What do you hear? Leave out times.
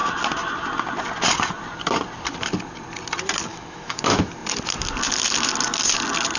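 Foil wrapper of a 2008 Upper Deck SPX baseball card pack being handled and torn open.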